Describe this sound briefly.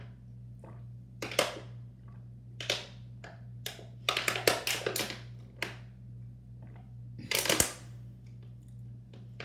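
Thin plastic water bottle being squeezed and crumpled in the hand: irregular crackling crinkles in scattered bursts.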